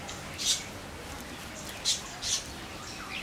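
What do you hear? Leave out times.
Hands pressing and smoothing gritty bonsai soil in a cement pot.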